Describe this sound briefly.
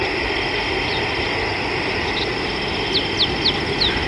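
Wild birds giving frequent short, rising chirps and brief whistled notes over a steady insect drone and background hiss.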